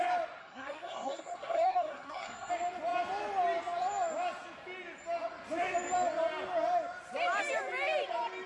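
Indistinct overlapping voices of coaches and spectators calling out, with higher-pitched voices joining in near the end.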